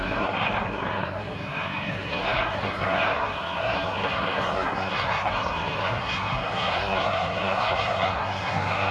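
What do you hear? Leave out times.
PZL SW-4 Puszczyk light helicopter in flight: the steady beat of its main rotor under the high whine of its single turboshaft engine. The whine slowly rises in pitch as the helicopter manoeuvres and comes closer.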